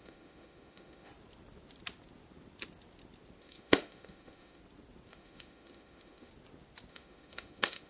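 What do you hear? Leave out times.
Fire crackling in a fireplace: irregular sharp pops and snaps over a low, steady rustling hiss. A few louder pops stand out.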